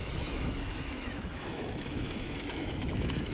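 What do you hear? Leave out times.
Electric mountain bike ridden over a dirt trail: wind buffeting the microphone over the tyres' rumble, with frequent sharp knocks and rattles from the bike over rough ground.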